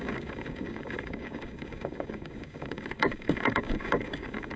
Gėlių g., Ringaudai, Lithuania - A small plastic flag-pole
Dual contact microphone recording of a small flag-pole near an entrance to a gas station store. The wind is turning the flag sideways, rotating a plastic pole in it's socket. Recorded using ZOOM H5.
20 April, 10:00